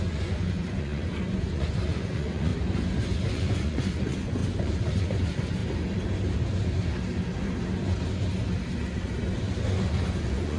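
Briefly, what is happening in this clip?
Freight train of coal hopper cars rolling past: a steady, loud rumble of steel wheels on the rails.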